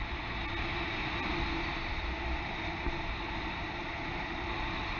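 Steady rush of wind over the camera's microphone as a tandem paraglider flies, with a low rumbling buffet.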